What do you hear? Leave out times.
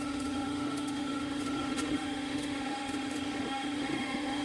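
Steady low machine hum.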